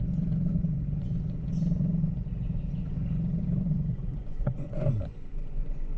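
Boat motor running steadily. It stops about four seconds in, followed by a sharp knock and a short sliding sound.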